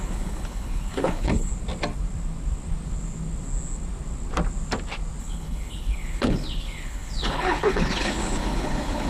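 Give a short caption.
Car door handling.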